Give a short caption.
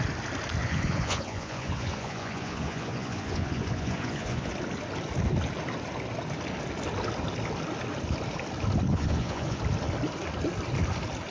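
Shallow burn babbling and trickling steadily over stones, with a few louder low rumbles on the microphone.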